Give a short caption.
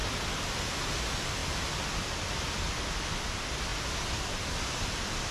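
Large waterfall rushing: a steady, even wash of falling-water noise.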